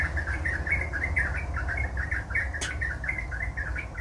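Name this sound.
bird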